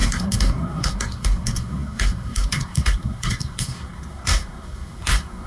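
Typing on a computer keyboard: a quick, uneven run of key clicks as a file path is entered, with two louder key strikes near the end.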